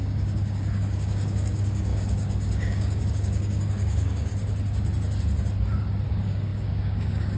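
Colored pencil rubbing on coloring-book paper as it shades in an area, over a steady low hum.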